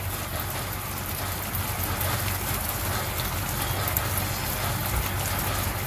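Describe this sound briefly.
Pork loin steaks simmering in sauce in a frying pan: a steady crackling sizzle and bubbling.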